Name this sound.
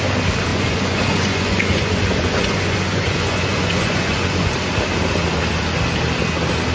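rain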